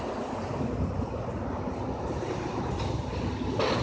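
Wind rumbling on the microphone over steady road traffic. Near the end comes one brief, loud rush of noise as an SUV drives across the railroad grade crossing.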